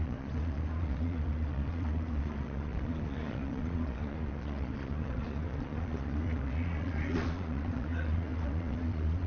Insel der Jugend, Berlin, Deutschland - at the river Spree, weekend city hum
at the river Spree bank, Insel der Jugend (youth island). city hum, party boats, light waves. a typical summer weekend ambience river side. actually not very pleasant.
(Sony PCM D50, DPA4060)
18 July 2015, 22:40